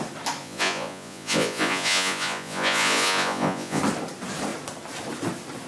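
A sheet of scratch paper being fetched and handled: rustling with a few light knocks, and one louder, longer rustle about two and a half seconds in.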